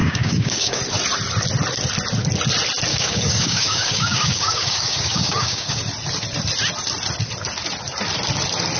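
Muddy water from wet classifying is poured out of a plastic bucket into a sluice box: a trickling pour that grows louder about two seconds in, then slowly tapers off.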